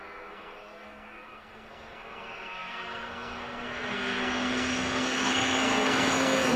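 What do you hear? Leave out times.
Citroën C3 R5 rally car's 1.6-litre turbocharged four-cylinder engine holding steady high revs as the car approaches, growing louder.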